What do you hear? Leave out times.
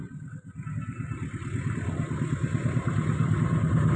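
Diesel-hauled express passenger train approaching and passing close by at speed on double track.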